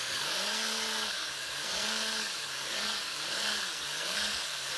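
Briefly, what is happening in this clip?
Lego single-piston vacuum-powered motor with a belt-driven 3D-printed roots-style supercharger, revved up and down on its throttle.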